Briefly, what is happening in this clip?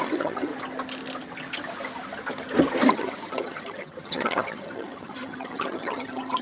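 Water lapping and trickling against a small sailboat's hull, heard faintly from inside the cabin.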